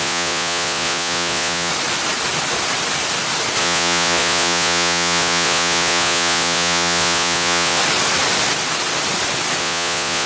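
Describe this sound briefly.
Waterfall: a steady rush of falling water with no distinct splashes or tones.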